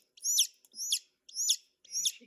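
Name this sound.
chick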